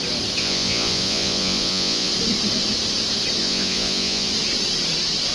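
Steady high-pitched drone of forest insects, an unbroken shrill hum that holds at one level throughout.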